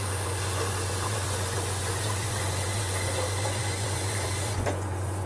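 Water running steadily from a kitchen tap into an electric kettle as it is half filled, shutting off about four and a half seconds in. A low steady hum runs beneath.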